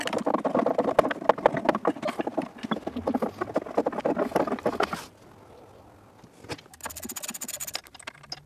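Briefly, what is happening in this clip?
Hand-tool work on old, rusty car parts: scattered small metal clicks and knocks, with stretches of scraping or rubbing.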